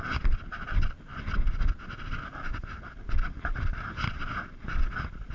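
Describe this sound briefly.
Heavy breathing of someone walking a steep hill track.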